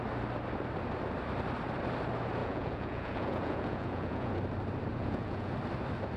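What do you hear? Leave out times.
Motorcycle engine running steadily under way, with wind noise rushing over the microphone.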